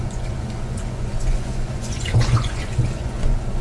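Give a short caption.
A few knocks and clinks.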